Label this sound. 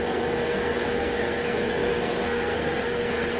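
hum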